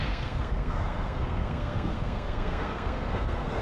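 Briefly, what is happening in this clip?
Diesel Kenworth semi-truck pulling a trailer.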